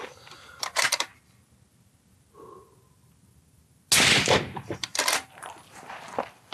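One shot from a suppressed precision rifle about three and a half seconds in, the loudest sound, with a short fading tail. A quick cluster of sharp clicks comes about half a second in, and more clicks follow about a second after the shot.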